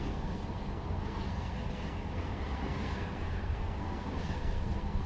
remscheid, dörpmühle: windrad - the city, the country & me: wind turbine
the city, the country & me: may 8, 2011
Remscheid, Germany, May 2011